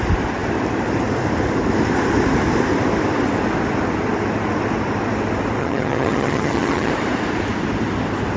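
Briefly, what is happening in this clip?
Ocean surf breaking and washing up a sandy beach in a steady wash of noise, with wind buffeting the microphone.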